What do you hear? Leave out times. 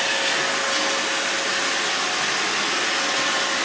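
iRobot Roomba 650 robot vacuum running steadily on a hard tile floor: an even whirring hiss from its suction fan and brushes.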